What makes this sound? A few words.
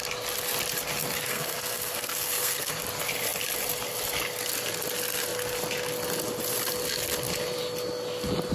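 vacuum cleaner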